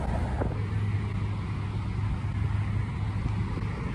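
Steady low rumble of inline skate wheels rolling on asphalt, mixed with wind buffeting the phone's microphone. About half a second in, the sound shifts to a steadier, deeper drone.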